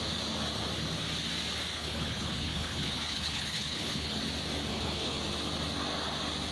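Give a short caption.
Compressed air hissing steadily from a hand-held air lance, blowing dust and loose gravel out of a pothole being prepared for asphalt patching.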